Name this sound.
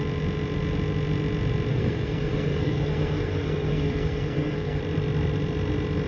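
electrical hum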